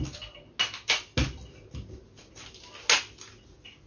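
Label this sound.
tripod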